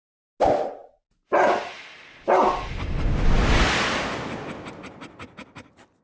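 Three dog barks about a second apart, each sharp and quickly dying away, played as a sound logo. After them comes a swelling rush and a quick run of ticks that fade out.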